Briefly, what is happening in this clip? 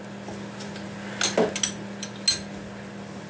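A few light metal clicks and clinks from the wrench and socket tightening the spark plug.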